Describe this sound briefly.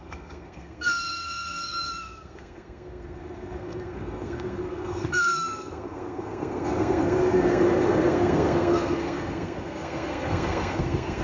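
Locomotive-hauled passenger train passing a platform at speed.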